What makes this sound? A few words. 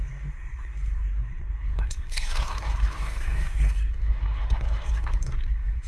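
water tap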